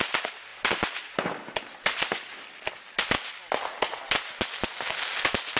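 Fireworks going off in a rapid, irregular string of sharp cracks and pops, several a second.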